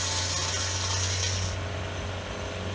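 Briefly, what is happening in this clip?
Engine-driven swing-blade circular sawmill running steadily, its blade cutting through a log in two long passes.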